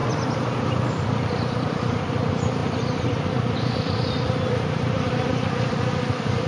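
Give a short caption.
Bees buzzing steadily around flowering safflower.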